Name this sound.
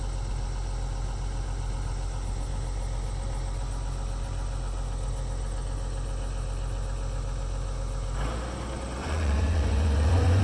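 excavator engine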